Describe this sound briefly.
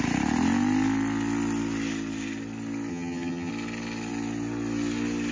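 Small single-cylinder go-kart engine with an open exhaust pipe, revving hard under load.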